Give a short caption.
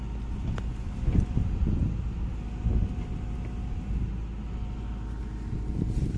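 Diesel engine of heavy machinery running steadily with a low rumble.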